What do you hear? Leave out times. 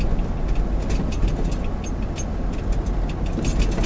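Lexus GX460 driving over rough beach sand, heard from inside the cabin: a steady low rumble of engine and tyres, with frequent light rattles and clicks as the truck jolts over the uneven ground.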